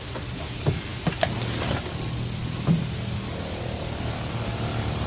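A few light clicks and knocks of plastic hose fittings being handled and connected to a foam generator, over a steady low hum.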